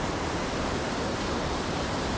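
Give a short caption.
Rushing water, a steady roar that grows gradually louder.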